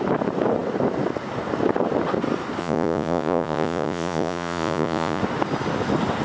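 A train running at speed, heard from an open window: a steady rush of wind buffeting the microphone over the train's running noise.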